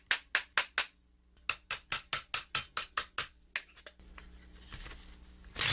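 Light hammer taps driving a pin out of a belt sander's roller: two quick runs of sharp, evenly spaced taps, about four to five a second, with a short pause between them, then one louder knock near the end.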